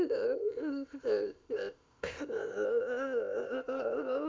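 A child's high voice play-acting an asthma attack: short coughs and broken vocal noises, then, after a sharp knock about halfway through, one long wailing sound with a wavering pitch.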